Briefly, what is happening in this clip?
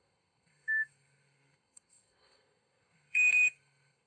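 Three short preloaded alert tones from a Nokia 5800 XpressMusic previewed one after another.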